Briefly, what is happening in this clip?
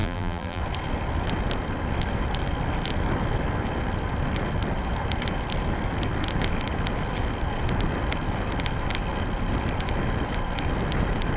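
Wind buffeting the microphone of a camera mounted on a moving road bike, with the hum of the tyres on rough asphalt. Many small irregular clicks and rattles run through it.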